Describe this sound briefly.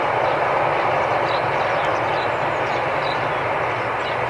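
Electric-hauled freight train of flat wagons loaded with steel coils rolling past, a steady rumble of wheels on rail that slowly fades as the last wagons pull away.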